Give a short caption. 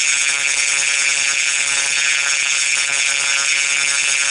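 AC TIG welding arc on aluminum plate, running as a steady, even buzz while a bead is laid.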